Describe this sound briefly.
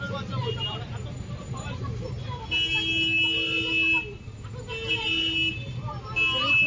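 Vehicle horns honking in a jammed street: four blasts.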